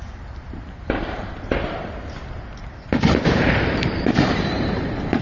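Fireworks going off: scattered sharp bangs and pops, then a louder, rapid run of bangs starting about two and a half seconds in.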